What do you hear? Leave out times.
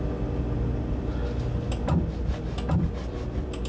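Shapeoko 4 CNC router's Z-axis stepper motor jogging the bit down in small 0.01-inch steps while the bit is being zeroed.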